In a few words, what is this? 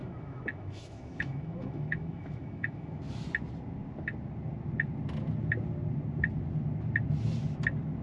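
turn signal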